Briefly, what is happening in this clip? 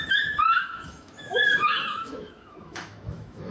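Yellow Labrador mother and puppies play-fighting.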